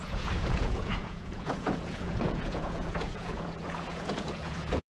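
Water splashing and slapping against the hulls of a Viper F16 sailing catamaran under way, over a low rumble of wind on the microphone, with a scattered splash every second or so. The sound cuts off suddenly near the end.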